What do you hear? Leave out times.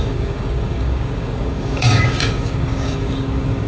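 A plastic serving ladle knocking against a stainless steel pot of sugar syrup as gulab jamun are scooped out.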